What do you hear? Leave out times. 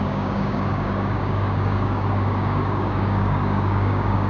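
Electric box fan running steadily: an even whir with a low motor hum underneath.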